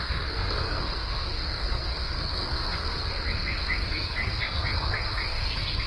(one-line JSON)
{"title": "玉長公路, Fuli Township - Birdsong", "date": "2014-10-09 07:19:00", "description": "Birdsong, Next to the highway, Traffic Sound", "latitude": "23.27", "longitude": "121.36", "altitude": "393", "timezone": "Asia/Taipei"}